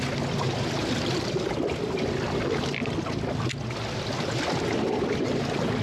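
Steady wind and sea noise aboard a fishing boat at sea, over a low steady hum, with a single sharp click a little past the middle.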